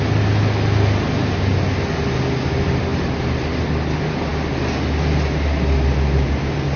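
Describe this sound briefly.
Passenger train coaches rolling slowly past on the station tracks as the train arrives, a steady low rumble of wheels on rail.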